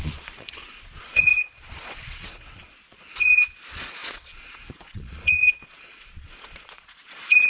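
Hunting dog's beeper collar giving one short, high beep every two seconds, the pattern typical of a beeper signalling that the setter is on point, with footsteps and brush rustling in between. Near the end a louder rush of noise with a held tone comes in.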